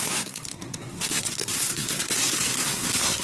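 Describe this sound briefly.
Plastic packaging crinkling and rustling as clothes are pulled out of a duffel bag.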